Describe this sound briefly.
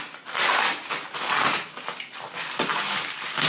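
Plastic courier mailer being cut open along its edge and handled, with irregular strokes of crinkling and tearing plastic.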